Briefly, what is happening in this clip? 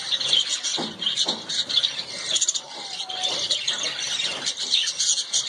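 Many small birds chirping and twittering continuously in a busy, high-pitched chatter, with lower squeaky calls and rustles now and then.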